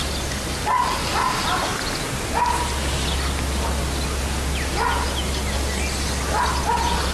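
A few faint, short animal calls, about six in all, spaced a second or two apart, over a low steady hum.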